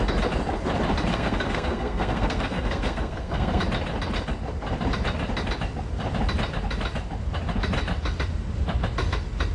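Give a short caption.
Kintetsu limited express electric train approaching and crossing a concrete river viaduct.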